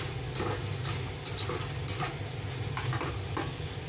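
A ladle and spatula knocking and scraping against a wok in irregular clicks as squid, bell pepper and onion are stir-fried, over a steady sizzle from the pan.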